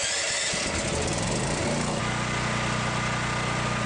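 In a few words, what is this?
table saw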